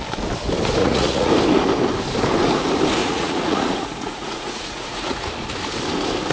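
Steady rushing of wind over the microphone, mixed with the scrape of snowboards sliding over packed snow while riding downhill at speed.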